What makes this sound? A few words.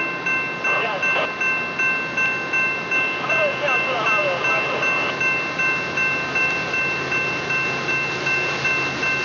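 train horn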